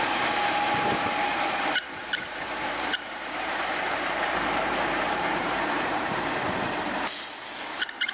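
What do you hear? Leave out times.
2000 International 4900 water truck with its engine running while water jets from its spray heads onto gravel: a steady rushing hiss of spray over the engine, broken a few times by short dips.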